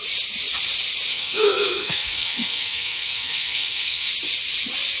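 A steady high-pitched hiss, pulsing slightly, with a brief faint low sound about one and a half seconds in.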